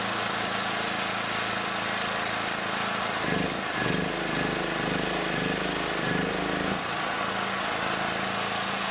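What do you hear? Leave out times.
9-ton hydraulic log splitter running: a loud, steady motor hum that shifts in tone a few times.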